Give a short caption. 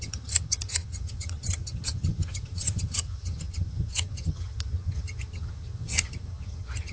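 Barber's scissors snipping hair along a comb: quick, irregular runs of crisp metallic snips.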